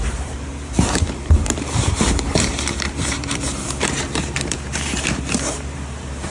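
Paper- and plastic-wrapped packages handled in a cardboard box: crinkling and rustling with a string of light knocks and taps, the sharpest about one and a half seconds in, dying away about a second before the end.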